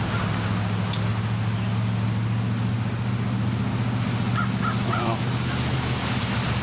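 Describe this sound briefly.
A vehicle engine running steadily at low revs.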